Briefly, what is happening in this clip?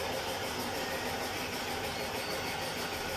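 Air compressor for a spray gun running steadily, a constant mechanical hum with hiss that stays level throughout.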